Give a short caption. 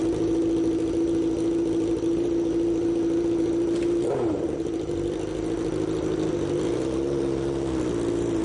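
Inside a 1997 Mitsubishi Eclipse turbo on the move: a steady engine and road drone in the cabin.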